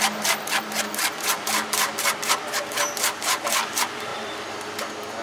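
Metal spoon scraping tomato pulp against a metal mesh sieve to push the juice through, in quick, even strokes about four a second that stop about three and a half seconds in.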